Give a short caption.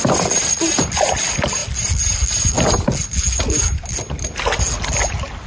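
Handling noise in a small fishing boat as a hooked crappie is fought and reeled in on a spinning rod: scattered knocks and taps.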